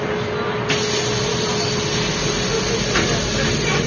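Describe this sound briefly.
Inside a MAZ-203 city bus.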